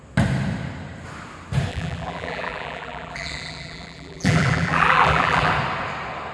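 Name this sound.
volleyball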